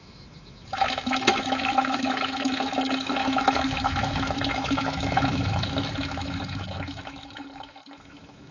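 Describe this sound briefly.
Water running and splashing over a steady hum.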